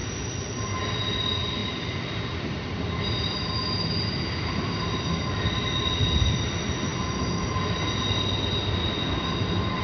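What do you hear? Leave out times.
Train wheels squealing on the rails as a passenger train moves through the station tracks: several high-pitched tones that swell and fade in turn, over a low rumble.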